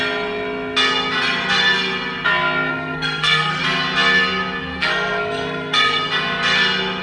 Pl. de Francisco Escolar, Fuenlabrada, Madrid, España - Campanas: Sonidos de los rituales católicos
Repique de campanas de la Iglesia de San Esteban Protomártir en honor a la celebración del Santísimo Cristo de la Misericordia. Es un día festivo en el que realizan una pequeña procesión con la imagen del cristo por el centro de la ciudad. Sonidos de los rituales católicos.
Comunidad de Madrid, España, 14 September 2021, 19:17